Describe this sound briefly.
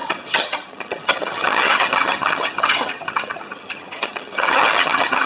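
Briggs & Stratton Quantum lawn mower engine spun over by its recoil starter rope with the spark plug out, about four pulls, each a quick rattling whir. With no compression the engine turns over freely without banging, clearing the excess oil from the cylinder.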